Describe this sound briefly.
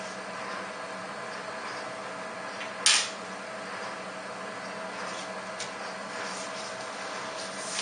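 A sheet of paper handled and rustled by hand.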